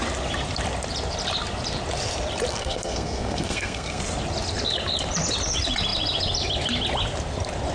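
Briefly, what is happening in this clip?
Outdoor ambience of river water trickling and lapping along the shore, steady throughout.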